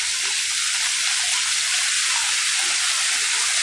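Fountain jets splashing steadily into a shallow pool, a continuous hiss of falling water.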